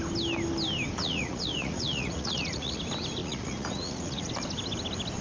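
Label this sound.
bird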